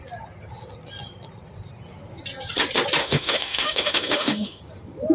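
A pigeon flapping its wings in a quick run of sharp claps, about two seconds long, starting midway. Faint chirps come before it, and a pigeon's low cooing starts near the end.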